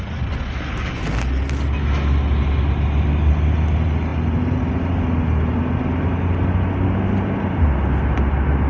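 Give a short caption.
A car driving, its engine and tyre noise a steady drone.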